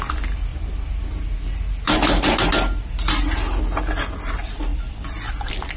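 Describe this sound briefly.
A metal spatula clinking and scraping against a kadai while stirring chicken curry.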